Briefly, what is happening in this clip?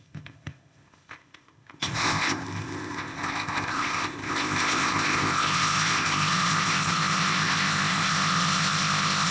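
A few knocks.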